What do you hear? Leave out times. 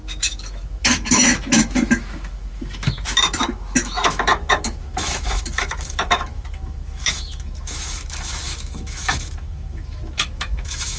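Irregular metallic clicks, clinks and knocks of hand work on a vertical milling machine, its levers and fittings being handled and parts set down.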